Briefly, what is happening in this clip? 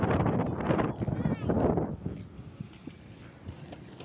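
Skateboard wheels rolling on a concrete footpath, a rough rumble with clacks.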